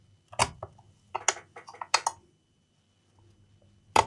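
A few light knocks and clicks as a laptop is picked up and turned over on a desk: one about half a second in, then a quick cluster of taps around one and a half to two seconds.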